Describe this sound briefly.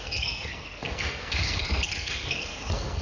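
Handball drill in play on a wooden indoor court: the ball bouncing, many short shoe squeaks on the floor, and players' voices calling out.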